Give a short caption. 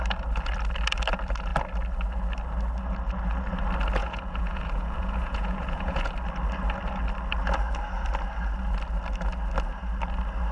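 Mountain bike riding downhill on a gravel singletrack: a steady heavy rumble of wind buffeting the camera's microphone, with frequent clicks and rattles from the tyres on loose stones and the bike jolting over the rough trail.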